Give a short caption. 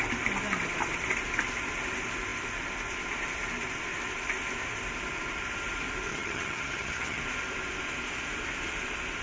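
Paint roller mill running steadily under its electric motor, a constant hum and rolling noise.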